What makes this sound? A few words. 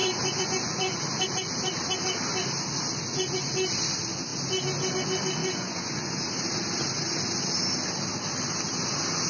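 traffic noise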